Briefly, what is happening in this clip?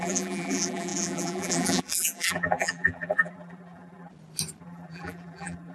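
Sharp metal clicks and clinks from the rusty iron parts of an antique geared hand drill being handled and taken apart.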